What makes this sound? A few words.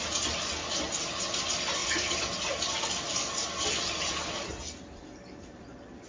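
water tap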